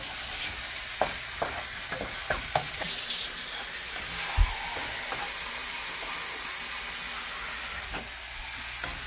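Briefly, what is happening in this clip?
Food sizzling in a hot pot while it is stirred, with a steady frying hiss.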